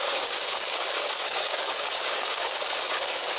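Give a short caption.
Heavy rain falling steadily: a continuous, even hiss.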